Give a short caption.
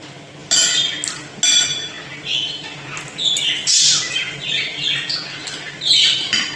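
A pet bird chirping and squawking over and over, with a spoon and fork clinking and scraping against ceramic bowls.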